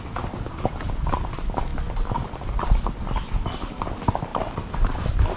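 Horses' hooves clopping on a dirt trail at a walk, an irregular run of several soft knocks a second from more than one horse.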